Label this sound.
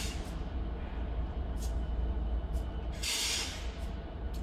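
diesel locomotive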